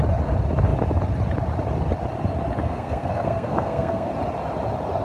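Sea waves washing steadily up a flat sandy beach, with wind rumbling on the microphone.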